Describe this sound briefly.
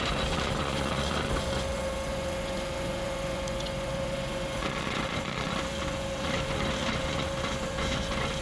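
ASV RT40 compact track loader's diesel engine running under load while its Harley rake works dry soil, with a steady whine over the engine hum.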